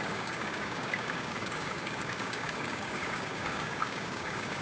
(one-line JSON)
{"title": "E 47th St, New York, NY, USA - Small waterfall in Midtown, NYC", "date": "2022-08-23 13:25:00", "description": "Sounds from a small waterfall next to the Holy Family Roman Catholic Church, Midtown, NYC.", "latitude": "40.75", "longitude": "-73.97", "altitude": "43", "timezone": "America/New_York"}